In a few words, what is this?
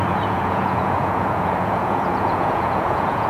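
bird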